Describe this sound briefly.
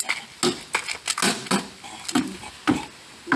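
Walking cane knocking on wooden steps and stone paving: about a dozen sharp, uneven taps.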